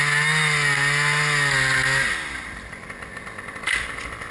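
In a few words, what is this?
chainsaw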